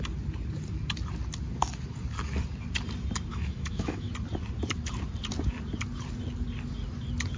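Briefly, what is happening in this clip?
Close-up eating sounds: chewing and crunching raw vegetables, with many small clicks and crackles as fingers tear apart grilled stingray and lettuce leaves.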